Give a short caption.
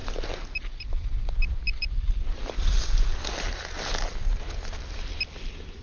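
Handheld metal-detecting pinpointer probed into a dug hole, beeping at a high fixed pitch: quick pulses.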